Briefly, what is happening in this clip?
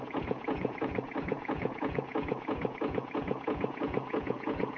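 Old single-cylinder stationary engine running with a steady, rhythmic firing beat.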